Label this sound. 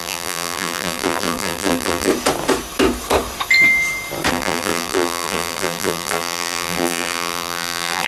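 rolling pin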